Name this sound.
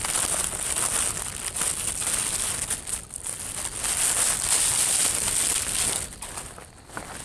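rustling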